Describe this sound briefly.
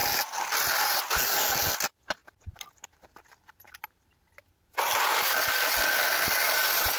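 Ryobi corded angle grinder with a cutoff wheel cutting through half-inch mild steel plate: a steady, hissing grind with a faint high whine.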